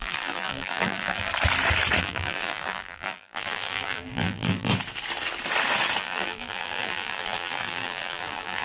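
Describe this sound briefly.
Sealed plastic packet of fried namkeen snack mix crinkling and crackling as the snack inside is crushed.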